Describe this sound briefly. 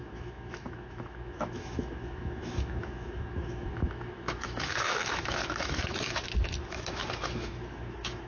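Clear plastic blister packaging of a carded diecast car crinkling and crackling as it is pried open by hand.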